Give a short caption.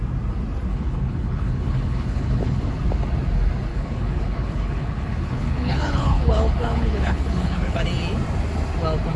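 Road noise heard from inside a moving car: a steady low rumble of engine and tyres.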